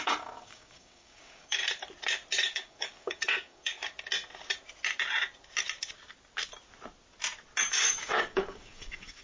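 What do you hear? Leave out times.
Irregular metallic clicks and clinks of a spanner on the nuts and pipe fittings of a brake master cylinder and servo being unbolted, to take off the brake balancing valve, with small metal parts tapping on a metal workbench.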